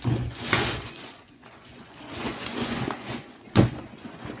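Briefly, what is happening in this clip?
A plastic zip bag of school supplies and other items rustling and crinkling as they are pushed into a fabric backpack.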